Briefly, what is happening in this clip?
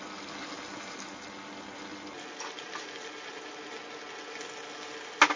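Kitchen cooking sounds.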